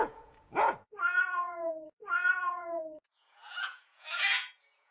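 Cat meowing: two drawn-out meows of about a second each, slightly falling in pitch, after two short sharp sounds and followed by two short breathy sounds.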